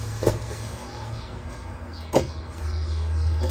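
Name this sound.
blender jar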